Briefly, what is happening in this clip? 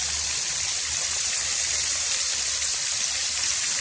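Flour-coated chicken pieces deep-frying in hot oil in a wok: a steady, even sizzle.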